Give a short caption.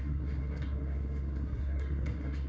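Close-up chewing of crispy phyllo bougatsa pastry: irregular small crackles and clicks over a steady low hum.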